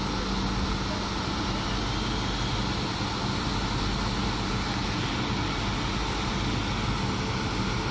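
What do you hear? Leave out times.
Steady drone and low hum of Indian Railways electric locomotives as a train approaches slowly.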